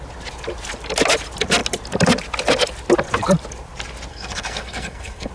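Old wooden wall boards of a shed knocking and scraping as they are gripped and worked by hand, with a cluster of sharp knocks in the middle of the stretch.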